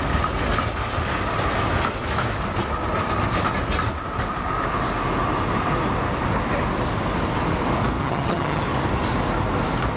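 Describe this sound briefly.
Melbourne trams running through a busy city intersection, steel wheels rolling over the street track, over a steady rush of city traffic.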